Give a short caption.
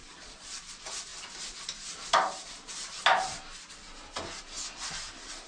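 A gloved hand scrubbing and rubbing on bare steel hull plating in short repeated strokes, with three sharp knocks.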